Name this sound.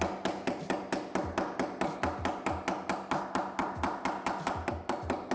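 mallet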